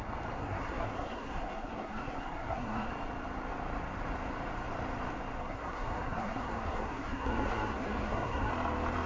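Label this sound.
motorcycle engine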